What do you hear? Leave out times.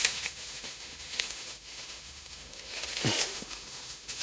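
Irregular rustling and crackling, with scattered sharp clicks and crinkles.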